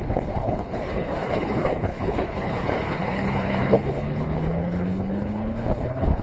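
Motorcycle ride recorded on the bike, with a steady rush of wind over the microphone and the KTM 1190 Adventure's V-twin engine underneath. About halfway through, the engine note rises steadily for a few seconds as the bike accelerates out of a bend.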